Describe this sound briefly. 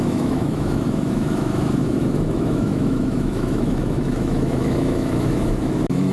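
Kawasaki KLX 300 dirt bike's single-cylinder four-stroke engine running under way on a gravel trail. It revs up.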